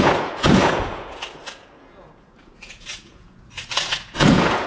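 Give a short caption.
Gunshots from a long gun during a timed practical-shooting course of fire. There are about seventeen loud shots, each with a short echo.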